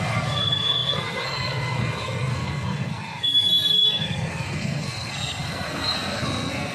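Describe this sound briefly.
Street traffic wading through floodwater: motorcycle and car engines running, with water swishing and splashing under the tyres.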